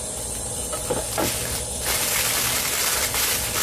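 Packaging rustling and crinkling as it is handled, starting with a few light clicks and turning into steady crinkling from about halfway through.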